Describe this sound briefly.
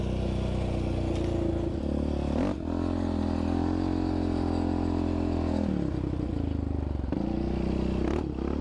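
Yamaha Raptor 700R's single-cylinder four-stroke engine running under changing throttle on a dirt trail, its pitch rising and falling as the rider revs and lets off.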